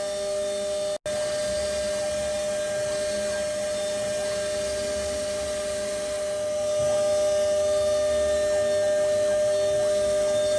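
CNC router spindle running with a steady whine over a background hiss. The sound cuts out for an instant just under one and a half seconds in and gets slightly louder a little past the middle.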